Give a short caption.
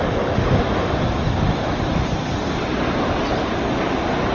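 Boeing 787 jet engines running as the airliner touches down and rolls out along the runway: a steady roar.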